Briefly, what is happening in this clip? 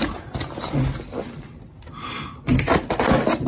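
Cardboard shipping box being handled and opened: irregular rustling, tapping and clicking.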